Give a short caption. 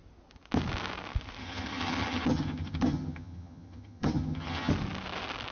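Aerial firework shells bursting in quick succession.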